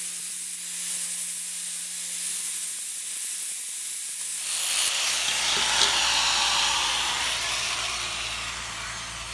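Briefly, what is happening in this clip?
Electric angle grinder with an abrasive disc grinding a steel cleaver blade: a steady motor whine over the hiss of the disc on the metal.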